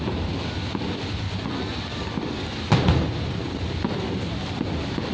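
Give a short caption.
Fireworks bursting.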